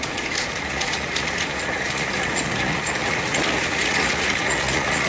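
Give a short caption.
Fishing-boat machinery running steadily on deck.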